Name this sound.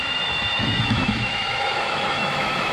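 ice auger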